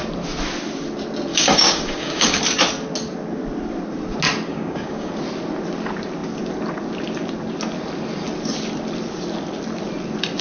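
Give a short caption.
Kitchen clatter as metal bowls and utensils are handled.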